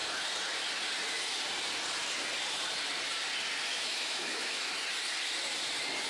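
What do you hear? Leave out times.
Radio-controlled trucks racing on a dirt track: a steady loud rushing noise, with faint high motor whines gliding up and down as they speed up and slow down.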